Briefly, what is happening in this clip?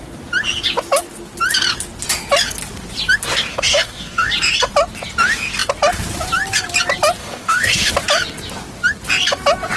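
Indian ringneck parrots calling while mating.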